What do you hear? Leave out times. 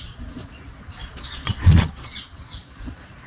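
Small birds chirping in the evening: many short, scattered chirps from several birds, over a low rumble.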